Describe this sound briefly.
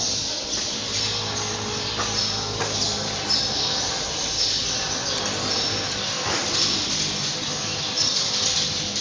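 Outdoor ambience: birds chirping over a steady high-pitched hiss.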